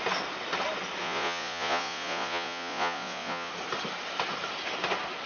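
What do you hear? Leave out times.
Train of passenger coaches rolling past, its wheels clicking over rail joints. The sound slowly fades as the train moves away.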